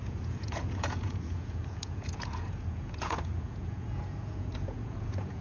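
Scattered light clicks and knocks of a hard plastic toy airliner being handled and dunked in a bucket of liquid mud, with one sharp knock about three seconds in, over a low steady hum.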